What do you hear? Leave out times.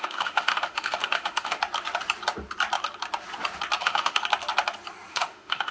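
Fast touch typing on a hand-wired split Dactyl Manuform keyboard with silicone-lubed Gateron Brown tactile switches in a 3D-printed wood-filament case: a rapid, continuous stream of keystrokes.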